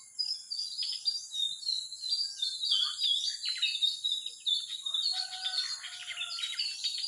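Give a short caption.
Small birds chirping and twittering in quick high notes throughout.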